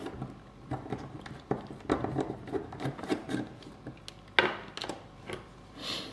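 Small Phillips screwdriver backing screws out of a circuit board in a plastic case, with scattered light clicks, taps and scraping. There is one sharper click about two-thirds of the way through.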